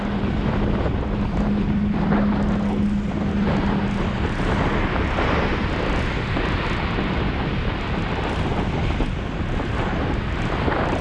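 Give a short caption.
Wind buffeting the microphone of a GoPro Hero7 Black action camera on a moving bicycle, a steady loud rushing noise.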